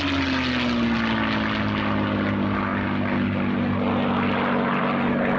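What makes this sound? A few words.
propeller aircraft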